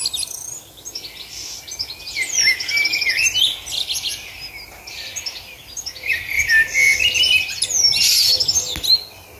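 A songbird singing in two long phrases of quick chirps and trills, over a faint low rumble. A single sharp click comes near the end.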